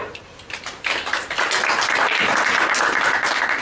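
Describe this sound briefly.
Two quick clicks of a pool shot, the cue striking the cue ball and the cue ball hitting the 9-ball.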